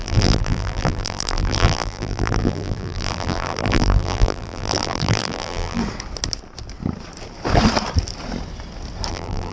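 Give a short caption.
Conifer branches rustling, cracking and scraping as a person climbs up through the tree with a camera strapped on, hands and body brushing bark and twigs in an uneven run of crackles and knocks.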